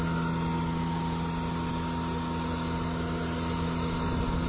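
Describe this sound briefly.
Compact street sweeper's diesel engine running steadily at work.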